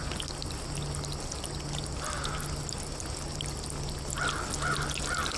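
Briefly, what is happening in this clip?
Birds calling in runs of short, repeated calls, several times over, above the faint patter and drip of rain.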